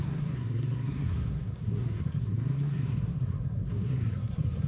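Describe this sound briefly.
Adventure motorcycle's parallel-twin engine revving up and down over and over as the throttle is opened and closed.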